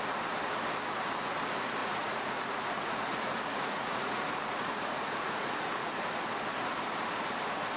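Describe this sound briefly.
Steady, even rushing noise with no distinct knocks, clanks or voices.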